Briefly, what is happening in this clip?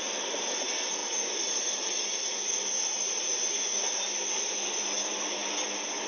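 Freight cars rolling past: steady rushing noise of steel wheels on rail, strongest in the high pitches.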